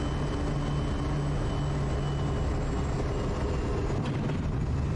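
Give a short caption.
Quest Kodiak's single-engine Pratt & Whitney PT6A turboprop on final approach.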